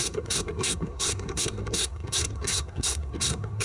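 Socket ratchet wrench with a 13 mm socket clicking in a steady run, about four clicks a second, as it is worked back and forth to loosen the nut holding a battery fuse block.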